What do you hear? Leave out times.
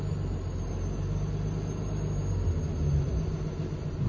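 Lion bus diesel engine running steadily as the bus drives off, heard from inside the cab.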